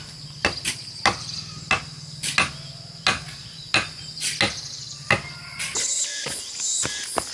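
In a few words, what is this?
tool strikes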